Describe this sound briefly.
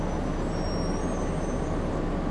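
A 1996 Nova Bus RTS transit bus heard from inside its cabin: the Cummins C8.3 diesel engine running steadily.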